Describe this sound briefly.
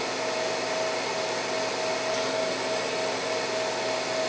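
A 50-watt fiber laser marking machine running as it ablates the plastic package off a chip on a hard-drive circuit board.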